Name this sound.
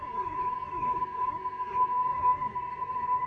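test tone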